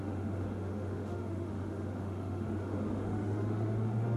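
Let L-410 Turbolet's twin turboprops heard from inside the cockpit: a steady low propeller drone that steps up in pitch and grows a little louder about three and a half seconds in, as power comes up for the take-off.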